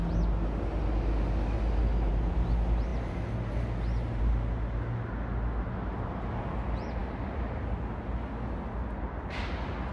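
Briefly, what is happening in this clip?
Road traffic on a busy multi-lane city avenue.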